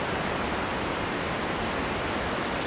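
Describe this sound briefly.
Steady, even hiss of outdoor forest ambience, with no distinct calls or knocks standing out.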